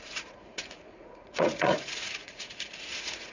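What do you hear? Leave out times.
Aluminium foil crinkling and rustling loudly as a foil parcel is opened and pulled back, after a stretch of scattered clicks and one sharp knock.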